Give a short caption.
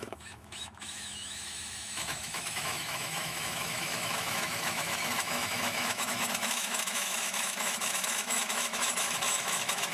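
Cordless drill turning a 2¾-inch hole saw in a tube notcher, cutting a notch into a 1.5-inch metal tube.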